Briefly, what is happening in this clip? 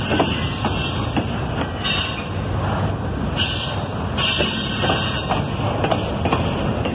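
CSX double-stack intermodal train's container well cars rolling past on the rails: a steady rumble with scattered clicks and knocks from the wheels.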